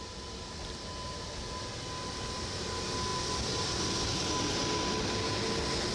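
JR Freight EH200 twin-unit electric locomotive passing close by, hauling a Mani 50 baggage car: the rumble and rail noise grow louder over the first few seconds as it comes alongside, then hold steady, with a thin steady whine above it.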